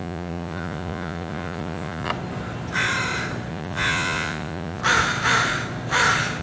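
A crow cawing: about five harsh caws in a loose series over the second half, after a single sharp click.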